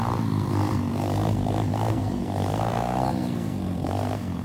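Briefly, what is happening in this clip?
Small pit bike engine running hard during a wheelie, its revs rising and falling again and again as the throttle is worked.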